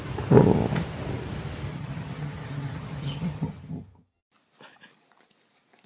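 A domestic cat purring steadily close up, a low pulsing rumble with a brief louder sound about half a second in. The purring stops abruptly about four seconds in, and only faint quiet sounds follow.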